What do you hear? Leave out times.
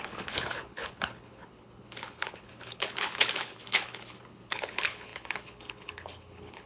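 A paper hot-cocoa packet crinkling and crackling as it is handled and torn open by hand, in a string of irregular crackles.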